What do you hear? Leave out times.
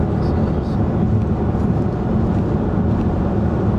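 Steady road and tyre noise inside the cabin of a 2011 VW Tiguan SEL 4Motion on 18-inch wheels, cruising at highway speed.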